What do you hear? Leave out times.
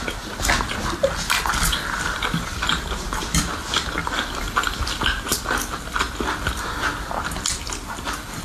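Close-miked eating of spicy grilled meat skewers: biting meat off the skewers and chewing, heard as many short, irregular clicks and crackles.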